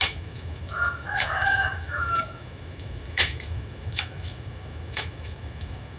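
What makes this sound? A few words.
rooster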